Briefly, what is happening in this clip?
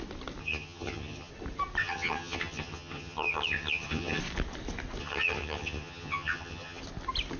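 Chickens clucking softly here and there as they forage, with pigeons cooing.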